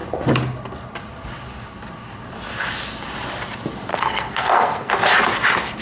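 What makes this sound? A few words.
paper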